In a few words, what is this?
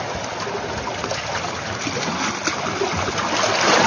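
waves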